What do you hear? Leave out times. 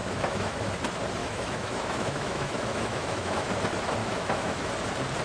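Steady rain falling on pavement and leaves: an even hiss with scattered sharper ticks of single drops.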